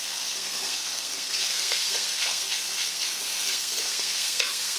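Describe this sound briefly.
Diced pork belly sizzling steadily in a hot wok, frying in its own rendered fat with no oil added, while a metal ladle stirs it.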